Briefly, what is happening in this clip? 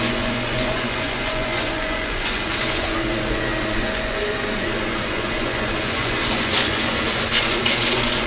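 Gray Shark upright vacuum running with its brushroll on over carpet, giving a steady motor whine. It picks up a scattered glitter mix.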